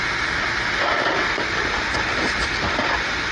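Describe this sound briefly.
Pot of macaroni at a rolling boil on the stove.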